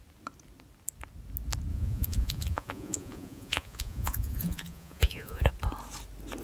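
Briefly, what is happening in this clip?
Long fingernails tapping quickly on plastic makeup packaging: first a yellow mascara tube, later a glossy black lipstick-style crayon.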